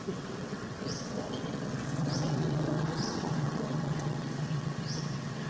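Outdoor ambience: short, high rising chirps about once a second, four in all, over a faint low steady hum.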